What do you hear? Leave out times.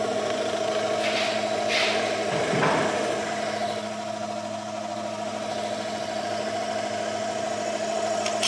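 Drill press motor running with a steady hum while a 1/8 inch brad point bit is plunged into a walnut guitar body.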